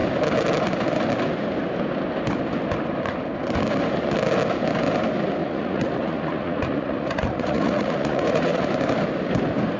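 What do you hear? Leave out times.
Aerial firework shells bursting in a dense, unbroken barrage of bangs and sharp crackles.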